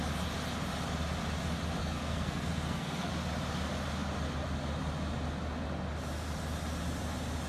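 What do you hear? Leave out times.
Heavy diesel engines of a mining front shovel and a haul truck running steadily as the shovel digs and swings: a constant deep hum under a loud machine drone.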